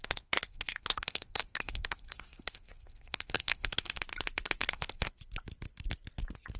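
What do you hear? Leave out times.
Rapid crackling and clicking of a small red plastic container and its packaging being handled close to the microphone, dense and irregular, with brief lulls.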